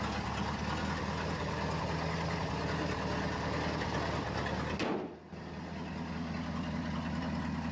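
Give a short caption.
1967 Ford F600 dump truck's engine running steadily on its new wiring harness.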